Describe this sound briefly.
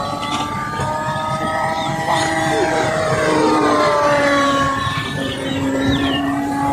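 Electric motor and propeller of a radio-controlled Piper J-Cub model plane in flight.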